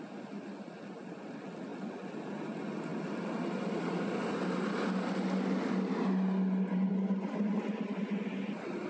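Heavy diesel dump truck driving past: a steady engine drone with tyre and road noise, growing louder as it nears, loudest about five and a half to six and a half seconds in, then easing off.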